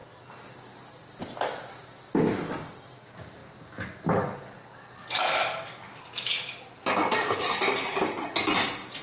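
Pots, pans and metal utensils clattering as they are handled and set down: a few separate knocks starting about one and a half seconds in, then busier, overlapping clanking with short ringing in the second half.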